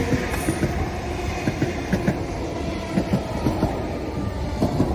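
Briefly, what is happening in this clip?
Comeng electric multiple unit passing at close range, its wheels clattering over the rails.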